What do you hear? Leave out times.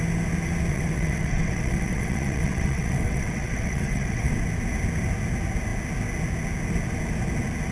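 Car interior noise while driving: a steady engine drone under tyre and road rumble, heard inside the cabin.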